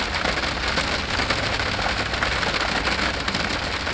St Pierre le Moûtier, N7, Rain and thunderstorm
France, rain, thunderstorm, car, road traffic, binaural
France, 20 May 2011